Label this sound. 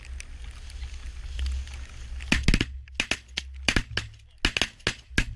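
shotgun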